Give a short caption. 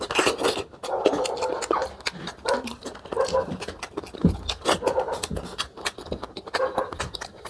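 Close-up eating sounds: wet chewing, smacking and biting into sauce-covered corn on the cob and crab, in an irregular run of short clicks and crunches.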